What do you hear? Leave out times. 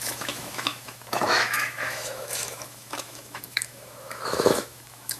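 Close-miked eating of budae-jjigae with ramen noodles: steady chewing with wet mouth clicks, and now and then a louder slurp of noodles and broth.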